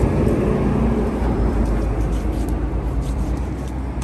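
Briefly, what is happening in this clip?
A motor vehicle passing by.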